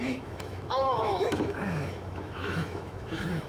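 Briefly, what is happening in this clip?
Short high-pitched squeals and laughter.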